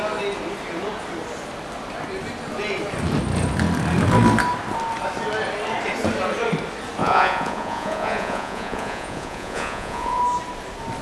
Hoog-Catharijne CS en Leidseveer, Utrecht, Niederlande - rfid ticket beep 2
some steps further same passage as rfid ticket beep...